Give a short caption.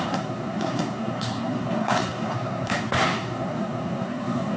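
Vinyl wrap film on a car hood being pressed and lifted with a felt-edged hard card: scattered sharp crackles and snaps.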